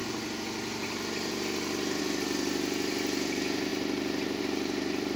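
Quincy 210 pressure-lubricated, belt-driven air compressor pump running steadily as it fills the tank, with a fast, even pulsing. It grows louder about two seconds in.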